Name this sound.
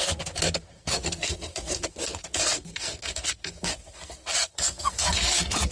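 wood shavings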